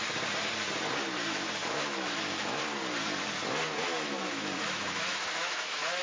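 Drag-racing motorcycle engine revving hard, its pitch climbing and dropping back about five times in quick succession.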